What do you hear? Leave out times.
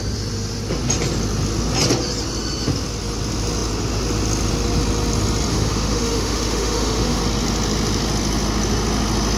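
Heavy dump truck's diesel engine running steadily, with scattered sharp knocks and clanks.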